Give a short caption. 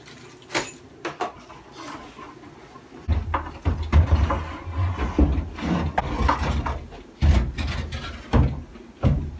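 Wooden sauna panels being handled and slid into their slots.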